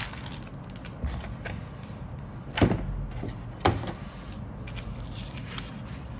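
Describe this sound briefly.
Clear plastic bag crinkling and rustling as plastic model-kit sprues are handled inside it, in irregular bursts, with a few sharp knocks of the parts.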